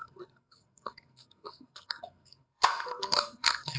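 Close-up chewing and crunching of pani puri, crisp puri shells cracking among wet mouth sounds, with a louder run of crunching about three seconds in.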